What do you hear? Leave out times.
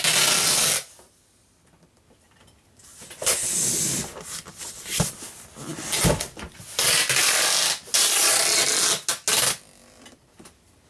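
Packing tape pulled off a handheld tape gun dispenser in long hissing strips onto cardboard boxes, repeated several times, with cardboard rubbing and a few sharp knocks in between.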